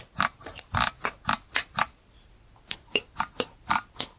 Hand pump oil can squirt 02
Recorded on a Zoom H1n recorder. I squeeze the handle on the oil can and it sputtered oil out.
Lubricants, Metal, Grease, Oiler, Spout, Gun